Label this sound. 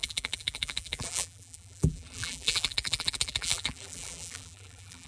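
handling noise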